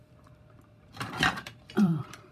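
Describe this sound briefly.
A few knocks and clicks of things being handled, the loudest with a short falling squeak.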